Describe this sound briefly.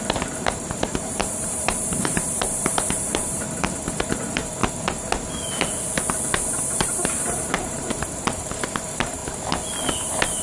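Outdoor ambience.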